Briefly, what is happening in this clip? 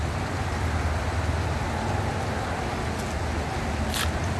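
Steady low outdoor rumble.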